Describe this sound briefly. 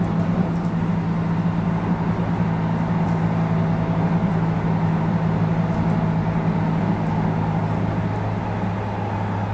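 Running noise inside a JR West 221 series electric train's motor car, with a steady low hum from its MT64 traction motors over the wheel and rail noise. Air-conditioning noise mixes in.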